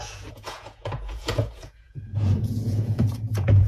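Hands rustling and handling paper banknotes and things on a tabletop, a string of short irregular noises, with a louder thump near the end.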